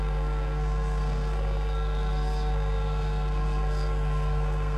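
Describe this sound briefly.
Steady electrical mains hum in the recording's audio chain, a constant low buzz with many overtones. Faint short squeaks of a marker writing on a whiteboard sound through it now and then.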